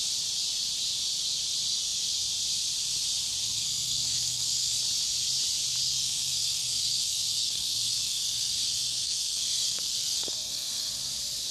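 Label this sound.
insects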